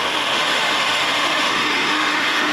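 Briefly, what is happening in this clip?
Heat gun's fan motor running steadily, blowing a strong air stream to clear dust from the cracks of a wooden post.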